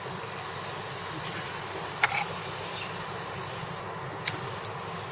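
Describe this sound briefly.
A cricket chirping in the background.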